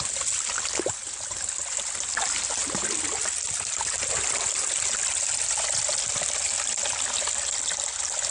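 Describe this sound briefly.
Shallow forest stream trickling, with a few short splashes in the first part.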